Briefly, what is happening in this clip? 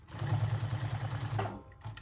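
Jack S5 industrial post-bed sewing machine stitching a leather patch onto a hat in about five short runs of rapid stitching, stopping between them while the hat is turned.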